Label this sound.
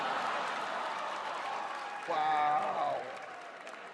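audience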